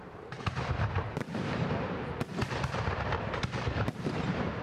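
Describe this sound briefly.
Fireworks display: aerial shells bursting in a rapid, continuous barrage.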